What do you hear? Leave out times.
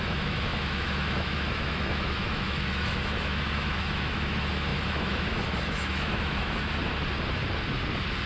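Mahindra Arjun 555 tractor's diesel engine running steadily at full throttle under way, heard from the driver's seat, with wind on the microphone.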